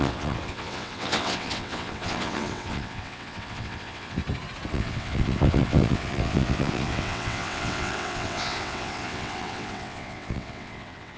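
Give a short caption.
Automated side-loader garbage truck working a cart: the engine runs and revs to drive the hydraulic arm, with a series of loud bangs and clatters as the cart is lifted and shaken out over the hopper. Later the engine revs harder with a whine that rises and falls as the arm sets the cart back down.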